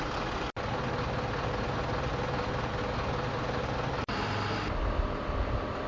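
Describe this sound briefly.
Fire engines' engines running steadily at a fire scene, with voices in the background.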